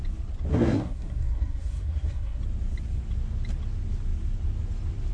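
Steady low rumble of a Renault car's engine and tyres heard from inside the cabin while it drives slowly through town. A short louder burst of noise comes about a second in, and faint ticks recur about every 0.7 seconds.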